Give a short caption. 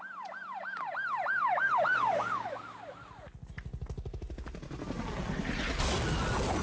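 A siren sounds in repeated dipping-and-rising sweeps that come faster and grow louder.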